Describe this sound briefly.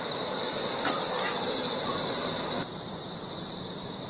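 Crickets trilling in a steady, high-pitched chorus, with a faint low hum beneath.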